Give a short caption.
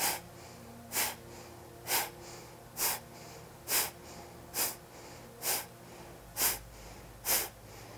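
Kapalabhati (breath of fire) breathing.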